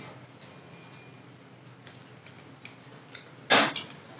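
A person eating a bite of food: faint clicks and mouth sounds. Near the end, two short, louder noises come in quick succession, the first the louder.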